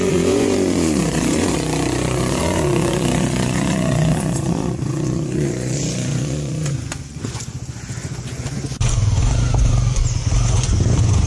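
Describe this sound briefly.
Single-cylinder dirt bike engine running on an off-road ride, its pitch rising and falling with the throttle.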